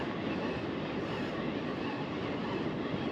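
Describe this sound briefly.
Steady rush of surf on a beach with a fishing reel winding in a heavily loaded line, a faint whine running over the rush.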